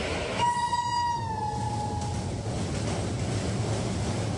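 Express train running at speed, heard from an open coach door: a steady rumble of wheels on the track. About half a second in, one horn blast of nearly two seconds sounds, its pitch sagging slightly as it fades.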